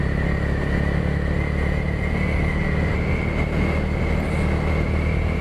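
Motorcycle engine running as the bike rides along and gathers speed, with a thin high whine that climbs slowly in pitch, over a steady rush of road noise.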